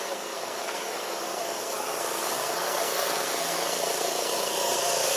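A motor vehicle's engine running steadily, getting gradually louder toward the end.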